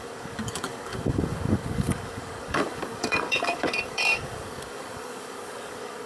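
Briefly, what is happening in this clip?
Honeybees buzzing steadily around the hives, a constant thin hum.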